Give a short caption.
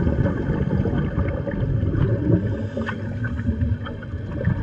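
Scuba divers' exhaled bubbles gurgling and rumbling, heard underwater as a muffled, uneven rumble with repeated surges.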